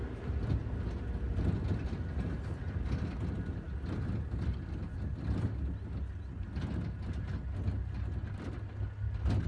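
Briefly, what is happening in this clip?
Vehicle engine running with a steady low rumble, mixed with scattered knocks and rattles.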